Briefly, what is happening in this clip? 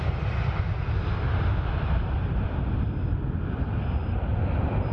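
Boeing 737-500's CFM56-3 turbofan engines whining at low power as it taxis.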